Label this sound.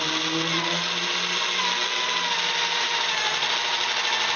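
electric drill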